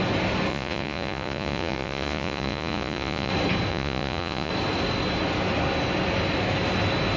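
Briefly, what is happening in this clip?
Steady running noise of a snack frying line's machinery.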